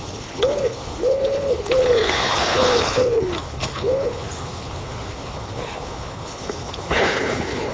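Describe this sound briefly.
A bird cooing.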